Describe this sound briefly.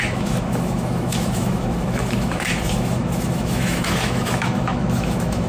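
White paper wrapping being unfolded and handled, with scattered crinkles and light clicks and a small box being handled. A faint steady low hum runs underneath.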